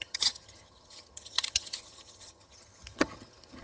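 Crisp lettuce leaf crinkling and rustling in the hands as it is folded around a fish stick, in short crackles, with one sharper, louder snap about three seconds in.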